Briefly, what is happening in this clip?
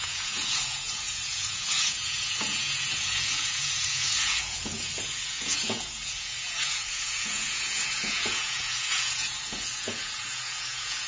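Masala-coated chicken and potato pieces sizzling in hot oil in a frying pan, stirred and turned with a wooden spatula that scrapes and knocks against the pan. This is the long dry-frying stage.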